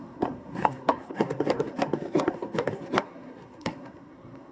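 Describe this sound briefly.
Claw hammer tapping on wooden framing: one knock.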